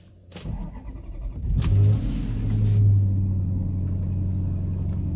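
Cold start of a 2007 Maserati Quattroporte's 4.2 L M139 V8 after sitting overnight. The starter cranks briefly, the engine catches about two seconds in, flares up and settles into a steady idle. There is no variator rattle: the cam cap repair has cured the cold-start noise.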